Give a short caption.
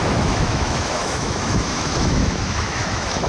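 Loud, continuous rushing and splashing of a river in flood, brown whitewater pouring around a kayak, with buffeting on the action camera's microphone and frequent short thumps of water hitting the boat and paddle.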